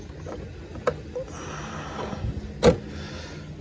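Painted polycarbonate RC truggy body being pressed down onto the chassis: light plastic rustling with a few sharp clicks and knocks, the loudest near three seconds in.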